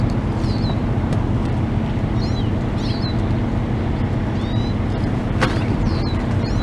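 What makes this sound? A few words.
songbird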